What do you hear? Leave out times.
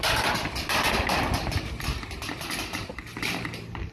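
Airsoft guns firing: a rapid, irregular run of sharp clicks and taps, with BBs smacking against the bunkers.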